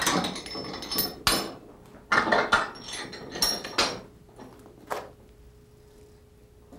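Heavy steel door of a gas-fired kiln being unlatched and pulled open: metal clanking, rattling and scraping in two bursts over the first four seconds, then a single knock about five seconds in.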